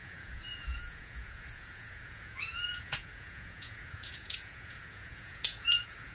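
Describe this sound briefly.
Russian Blue kitten meowing.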